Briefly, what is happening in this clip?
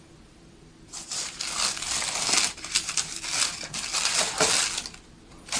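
Tissue paper crinkling and rustling in about eight bursts, with short quiet gaps, as it is pulled back from a new pair of sneakers packed in a cardboard shoebox.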